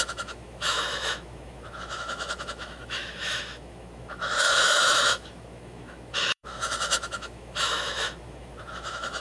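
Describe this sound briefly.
A person panting heavily, out of breath.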